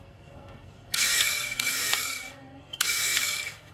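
The 12 V DC electric motor of a two-way hydraulic power unit runs in two short bursts, about a second and a half and then just under a second, with a high whine that rises as it spins up and falls as it stops.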